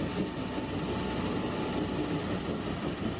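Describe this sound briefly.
Diesel engine of a LiuGong wheel loader running steadily as the loader drives and works, a continuous low mechanical drone.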